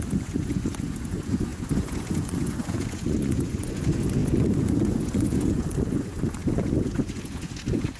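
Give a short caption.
Bicycle riding through fresh, unpacked snow: tyres crunching and rumbling over the snow, with wind rumble on the microphone.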